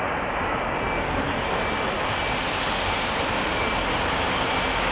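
Class 185 Desiro diesel multiple unit running as it rolls slowly into the platform, a steady mix of diesel engine and rolling noise that grows slightly louder near the end.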